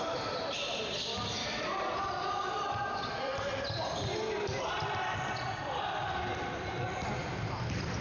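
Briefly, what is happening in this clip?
Basketball bouncing on a wooden gym floor during play, with players' and onlookers' voices calling out throughout, echoing in a large sports hall.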